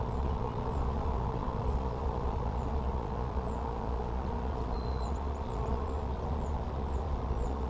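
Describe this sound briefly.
Honeybees buzzing around an opened hive: a steady low hum, with faint high chirps scattered over it.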